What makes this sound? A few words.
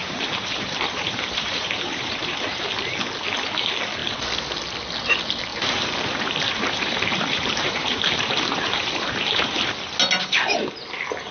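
poultry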